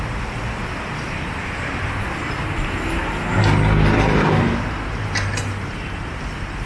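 Street traffic rumbling steadily, with a vehicle passing close by about three and a half seconds in, its engine and tyre noise swelling quickly and fading over about a second.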